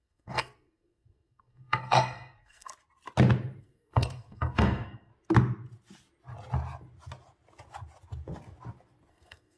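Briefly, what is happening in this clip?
Unboxing handling noises: a series of sharp knocks and clicks from the metal watch tin and its insert.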